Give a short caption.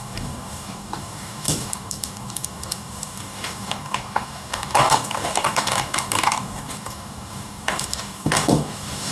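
Scattered clicks and taps of a small screwdriver and hands on a laptop's plastic bottom cover as its screws are refitted.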